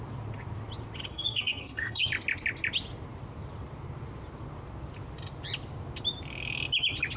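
Bluethroat singing: two phrases of quick, varied high notes, one about one and a half seconds in and another about six and a half seconds in, the second including a short buzzy note. A low steady rumble runs underneath.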